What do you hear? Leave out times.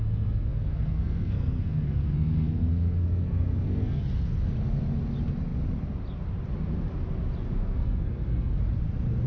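A car driving, with a steady low engine and road rumble.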